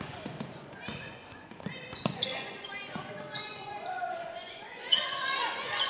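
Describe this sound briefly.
Live basketball game sound in a large gym: a basketball bouncing on the hardwood court amid indistinct voices of players and spectators.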